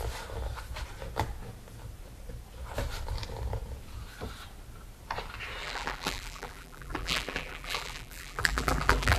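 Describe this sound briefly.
Pages of a large hardcover photo book being turned and smoothed by hand: papery rustles and swishes in several bouts, with a few sharp taps.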